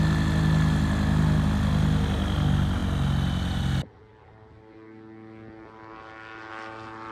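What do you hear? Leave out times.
Ultralight aircraft engine and propeller running in several short clips cut together, mostly at a steady pitch. In one clip the pitch drops as the engine comes off power.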